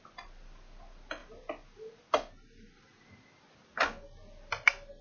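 Plastic retaining clips of an HP Pavilion G7 laptop's bottom cover snapping into place under hand pressure: a handful of short, sharp clicks spread over a few seconds, the loudest two near the end.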